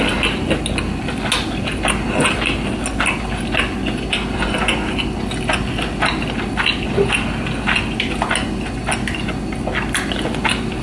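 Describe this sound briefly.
Close-miked wet chewing of soft seafood, with many small mouth clicks.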